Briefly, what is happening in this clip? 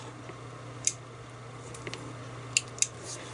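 A handful of short, sharp clicks and taps as a plastic-bodied electric desoldering pump is handled and turned over, over a faint steady low hum.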